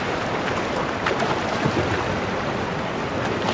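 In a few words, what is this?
sea ambience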